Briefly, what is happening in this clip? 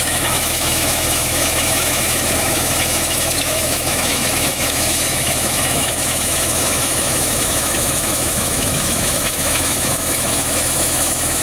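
A tractor engine runs steadily, driving a corn thresher through its power take-off, with a steady low hum under a dense rushing noise as ears of corn are fed into the threshing drum.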